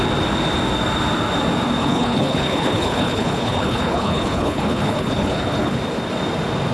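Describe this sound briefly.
Bangkok BTS Skytrain electric train running on the elevated track: a steady rumble of wheels on rail with a high, steady whine above it.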